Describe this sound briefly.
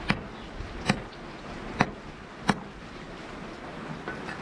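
Knife chopping meat on a chopping board, mincing it for laab.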